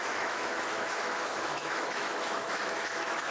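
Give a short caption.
A congregation clapping, a steady round of applause.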